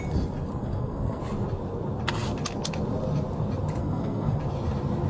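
Patrol car driving, heard from inside the cabin: a steady low road and engine rumble, with a few sharp clicks about halfway through.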